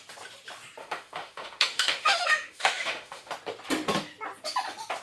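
Table-tennis rally: a ping-pong ball clicking back and forth off paddles and the table, with several short high-pitched whines mixed in.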